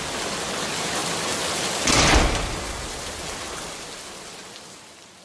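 Steady rushing noise with a sudden loud burst about one and a half seconds in, then fading out to silence near the end.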